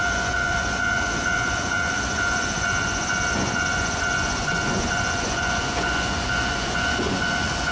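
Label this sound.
level crossing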